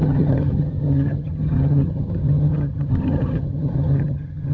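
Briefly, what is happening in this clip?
Wind buffeting the microphone: a loud, uneven low rumble that swells and dips.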